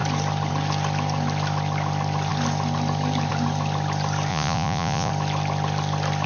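A steady low hum with an even watery trickling and pouring sound over it, unchanging in level throughout.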